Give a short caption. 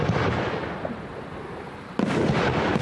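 Aerial firework shells launching and bursting one after another with hardly a pause, a dense barrage of bangs that ring on after each burst.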